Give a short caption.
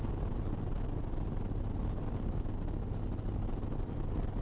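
Harley-Davidson Sport Glide's V-twin engine running steadily at highway cruising speed, a low even drone, with wind noise on the microphone.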